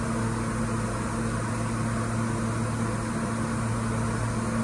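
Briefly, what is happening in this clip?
New York City subway train standing at a terminal platform, its onboard equipment giving a steady hum with a low, constant tone.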